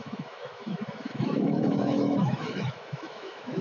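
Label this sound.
RC car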